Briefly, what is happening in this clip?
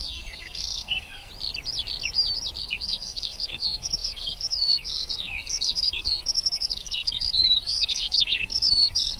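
A dense chorus of songbirds: many overlapping quick chirps and short falling notes throughout.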